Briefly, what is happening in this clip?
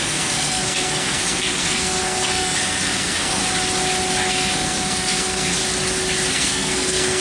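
Ship's machinery running with a steady low hum and a held mid-pitched tone, under a constant rushing of water.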